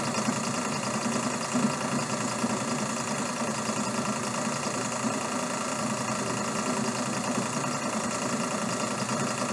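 Cumulative compound DC motor and its coupled dynamometer running under a light load of a few newton-metres, near 1,650 RPM. A steady machine hum made of many fixed tones.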